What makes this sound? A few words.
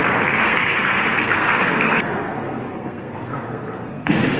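applause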